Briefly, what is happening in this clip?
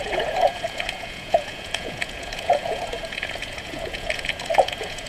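Muffled underwater water noise heard through a submerged camera.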